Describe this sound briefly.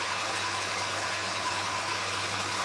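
Hoover Dynamic front-loading washing machine running on a 60°C wash.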